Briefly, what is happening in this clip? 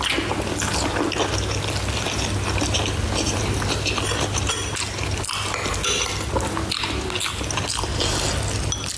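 Close-miked wet eating sounds: chewing and squelching of soup-soaked bitter melon and pork, with broth dripping and small wet clicks throughout, over a steady low hum.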